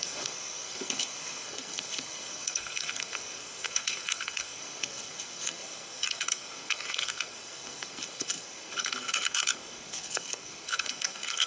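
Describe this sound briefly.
9mm cartridges being pressed one at a time into a 1911 pistol magazine.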